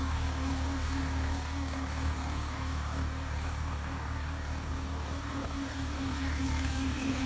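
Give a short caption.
Kawasaki Z H2's supercharged inline-four idling steadily.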